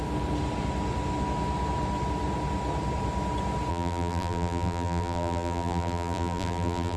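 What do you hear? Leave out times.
Steady drone of diesel-powered concrete pumping equipment: a concrete line pump running with the mixer truck that feeds its hopper. A steady high whine runs through it.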